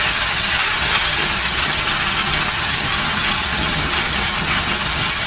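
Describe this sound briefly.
Sliced ham sizzling as it fries in a nonstick frying pan.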